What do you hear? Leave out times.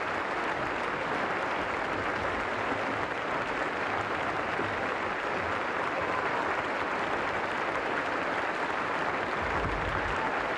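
Theatre audience applauding.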